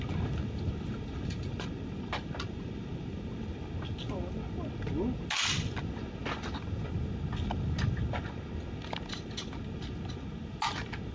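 Two shots from a Baikal semi-automatic 12-gauge shotgun, about five and a half seconds in and again about five seconds later, each sudden with a short ringing tail, over a steady low rumble.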